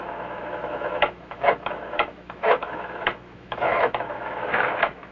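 Rotary-dial wall telephone being dialled: the dial is pulled round and whirs back about seven times, one short mechanical whirr with clicks per digit.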